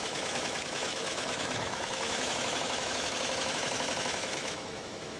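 Welt-sewing machine running, chain-stitching a welt strip through the rib of a shoe with a fast even rattle. It stops suddenly about four seconds in, leaving a lower steady machinery hum.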